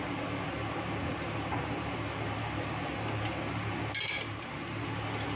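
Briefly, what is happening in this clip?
Metal spoon stirring and scraping in a stainless steel cooking pot.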